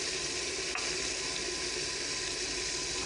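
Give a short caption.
Chopped tomatoes and green chillies frying in hot ghee with onions in an aluminium pot, a steady sizzle.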